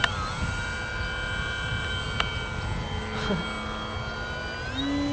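Electric motor and propeller of a Park Master 3D model aerobatic plane whining faintly in flight, the pitch dipping and coming back up as the throttle is cut and opened, then holding steady. A few sharp clicks, with a low wind rumble underneath.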